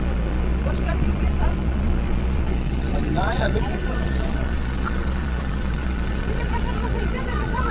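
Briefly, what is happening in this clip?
Steady low rumble of idling engines that grows gradually louder.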